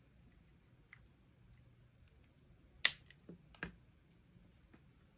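A few faint ticks, then one sharp click about two and a half seconds in and two lighter knocks just after it, as a pen is set down on paper on a desk and the next pens are handled.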